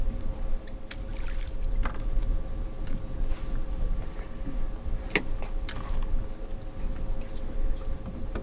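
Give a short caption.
Sound on board a small fishing boat at rest on the water: a steady low rumble and a constant hum, with scattered light clicks and knocks.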